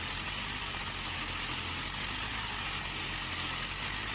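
Eicher tractor's diesel engine running steadily at low revs.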